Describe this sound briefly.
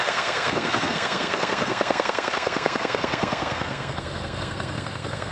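CH-47 Chinook tandem-rotor helicopter in flight overhead, its rotor blades beating in a rapid, even chop.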